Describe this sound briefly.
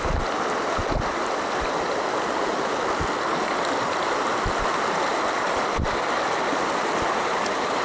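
Shallow, fast river rushing steadily over rocks and small rapids.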